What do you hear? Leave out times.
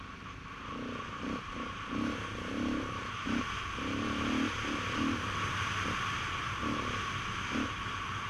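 ATV engine running steadily as it rides a rutted dirt trail, with a few sharp knocks from the machine jolting over bumps.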